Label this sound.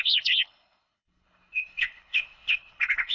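budgerigar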